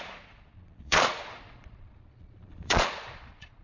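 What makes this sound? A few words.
pistol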